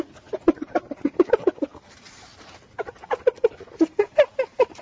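Spotted hyena giggling: two bouts of quick, short cackling notes, about six a second, with a pause of about a second between them.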